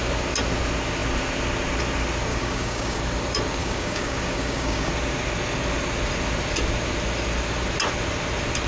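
Steady low mechanical hum with five short, sharp clicks scattered through it, the loudest about seven and a half seconds in, as wiring is handled inside a rooftop HVAC unit.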